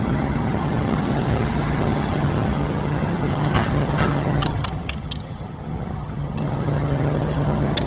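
Steady city street noise with road traffic, easing a little about halfway. It is broken by sharp clicks, a few about three and a half to four and a half seconds in and a quick run of about five near the end.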